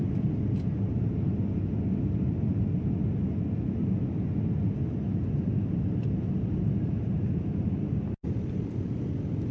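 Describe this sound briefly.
Jet airliner cabin noise in flight: a steady, loud, low rush of engines and airflow.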